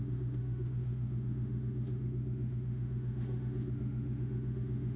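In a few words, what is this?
car exhaust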